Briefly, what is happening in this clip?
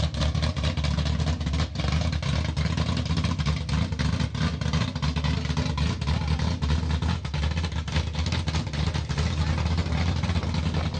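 Classic American cars' engines rumbling at low speed as they creep past one after another, a deep, steady exhaust throb with slight revving.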